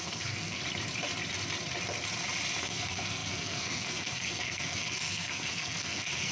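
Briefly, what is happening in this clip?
Pieces of small shark sizzling and spattering in hot cooking oil in a wok as they are laid in one by one, with a few sharp taps.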